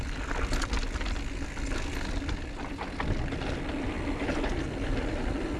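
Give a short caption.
Mountain bike rolling down a trail.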